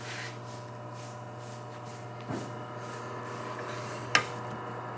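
Electric meat slicer's motor running with a steady hum. A soft knock comes about halfway through, and a sharp click a second or so before the end is the loudest sound.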